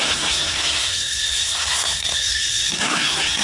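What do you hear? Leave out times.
Crickets chirring steadily, with a few short clatters and scrapes from fried taro pieces being tipped from a wire strainer into a woven bamboo basket.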